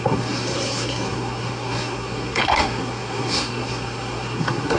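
Kitchenware clattering: a few short knocks and clicks, the loudest a quick cluster about two and a half seconds in, over a steady low hum.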